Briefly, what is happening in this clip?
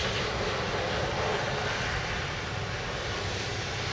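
Airbus A330-200 jet engines (Rolls-Royce Trent 700s) running as the airliner rolls out along the runway after landing. It is a loud, steady rush of jet noise that swells and eases several times.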